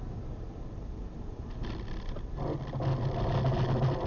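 Loud vehicle noise as heard by a dash cam: a steady road and engine rumble. About two and a half seconds in, a steady engine drone joins it.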